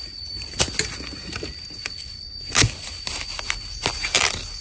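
A long-handled digging spade chopping into the base of a wild bamboo shoot: a few sharp separate chops, the loudest about halfway through, cutting the shoot free.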